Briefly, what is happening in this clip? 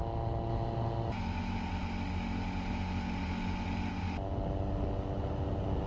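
Engine and propeller of a Revo weight-shift light-sport trike running steadily in flight, a constant pitched drone.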